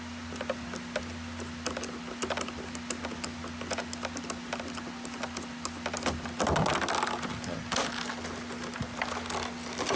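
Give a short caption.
Hands and a screwdriver working a toy RC car loose from its clear plastic clamshell packaging.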